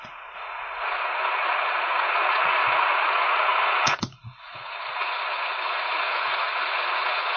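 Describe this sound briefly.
Static hiss from a Radio Shack 2000669 portable's speaker tuned between medium-wave (AM) stations, with no station coming through.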